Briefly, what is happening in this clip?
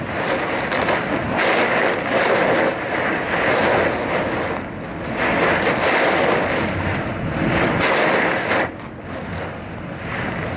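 Hurricane Sandy's winds gusting hard against the microphone in repeated loud surges, over heavy storm surf crashing against a seawall.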